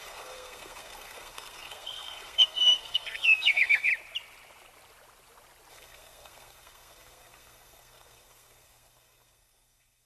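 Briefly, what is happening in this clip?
Birds calling and singing over a steady trickle of running water: a run of quick chirps.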